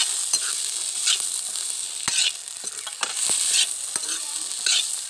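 Green peas frying in a metal kadhai with a steady sizzle, stirred with a large ladle that scrapes and knocks against the pan at an uneven pace, about once or twice a second.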